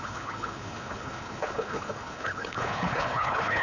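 Embden geese calling: a few short, quiet calls, then about three seconds in louder, more frequent honking from several birds.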